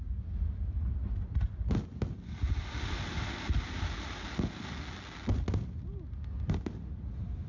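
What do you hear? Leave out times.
Aerial fireworks display.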